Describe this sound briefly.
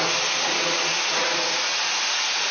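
Steady, loud hiss of steam venting from a narrow-gauge steam locomotive standing at a station.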